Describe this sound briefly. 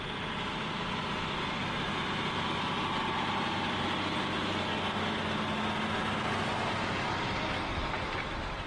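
John Deere 6215R tractor's six-cylinder diesel engine working steadily under heavy load while pulling a mounted reversible plough through the soil.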